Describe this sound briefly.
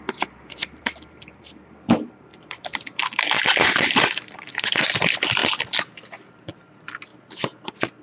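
Trading cards being handled with light scattered clicks.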